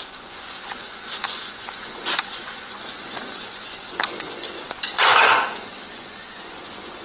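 Knife cutting up an avocado on a cutting board: scattered light taps and clicks, two sharp ticks about four seconds in, then a louder scrape lasting about half a second.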